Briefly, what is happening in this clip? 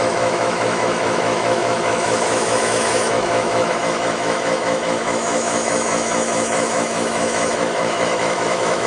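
Bench belt sander running steadily: a motor hum with many even tones that does not change pitch, with three short spells of added hiss.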